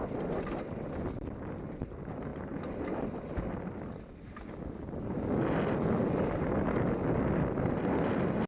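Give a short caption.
Downhill mountain bike running fast over a dirt trail covered in dry leaves: tyre roar with constant rattling knocks from the bike and wind on the microphone.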